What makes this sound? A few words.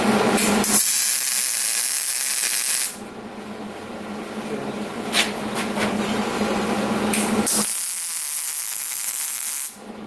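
welder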